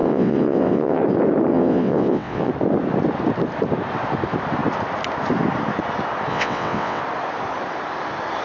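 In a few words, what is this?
wind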